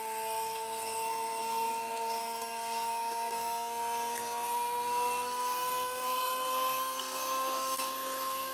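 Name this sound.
hand mixer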